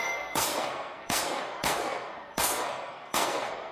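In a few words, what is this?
pistol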